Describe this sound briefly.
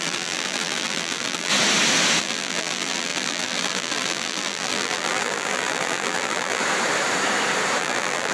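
Small waterfall and creek rushing over rocks.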